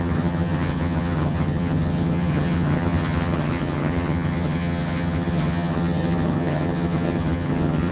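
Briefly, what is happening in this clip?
Dirt bike engine running under load, its pitch rising and falling as the rider works the throttle.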